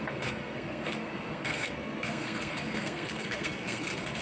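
Stick (arc) welding electrode being struck against steel: a few separate crackles as the arc catches, then a continuous crackling arc from about halfway through, over a steady machine hum.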